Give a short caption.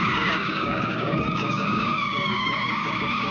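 Drift car's tyres squealing continuously as it slides, the squeal wavering up and down in pitch and dipping several times, with the engine running hard underneath.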